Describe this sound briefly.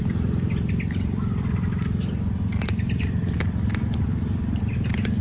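A cat purring steadily while eating dry kibble.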